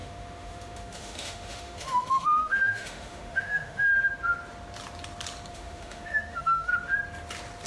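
A person whistling a tune in short stepped notes, starting about one and a half seconds in, over a steady low tone.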